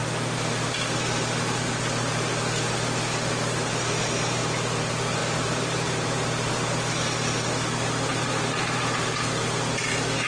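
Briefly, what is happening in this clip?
Steady low hum, with a few faint clicks and taps of needle-nose pliers against a small metal pan of melted wax and a wire drying rack.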